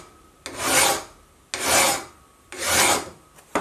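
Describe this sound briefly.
Flat hand file stroked across the sharp machined edge of a cast-iron vise body, filing the edge down.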